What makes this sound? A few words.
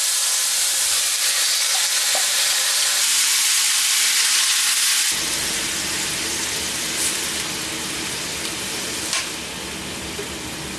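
chopping and frying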